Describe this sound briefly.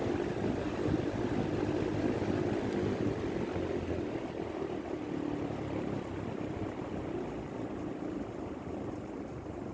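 36-inch Global Industrial tilt blower fan spinning up to speed.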